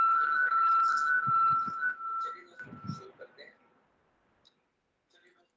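Audio from an embedded online video playing through a screen-share on a video call: a steady, high whistle-like tone with faint sounds beneath it. It fades out about three seconds in, as the video is paused, leaving near silence.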